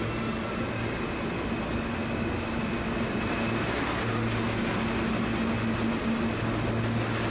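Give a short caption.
R160 subway train running along the station platform: a steady rumble of wheels on rails with held motor whine tones that step in pitch a few times.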